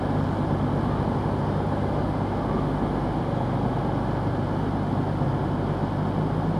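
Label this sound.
diesel train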